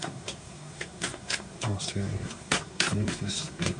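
A tarot deck shuffled by hand, a quiet run of soft, irregular card flicks and slaps.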